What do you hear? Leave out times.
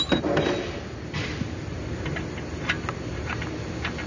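Metal-on-metal clinks and scrapes of a slotted 22 mm socket working an oxygen sensor loose from the exhaust.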